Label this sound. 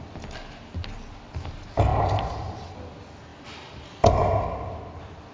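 darts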